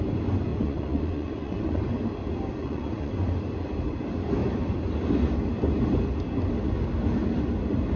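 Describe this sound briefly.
KRT 8000 series diesel railcar running along the line, heard from inside the cab: a steady low rumble of the diesel engine and wheels on the rails.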